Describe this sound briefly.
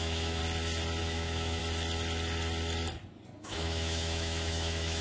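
Airbrush spraying black nail paint through a lace stencil: a hiss of air over the hum of its small compressor.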